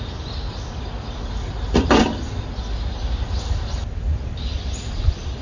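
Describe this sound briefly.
Outdoor ambience.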